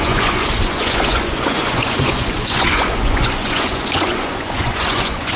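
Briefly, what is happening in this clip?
Scattered short clicks and splashes as a freshly landed wild carp (sazan) is handled and unhooked at the water's edge, over lapping water and wind rumbling on the microphone.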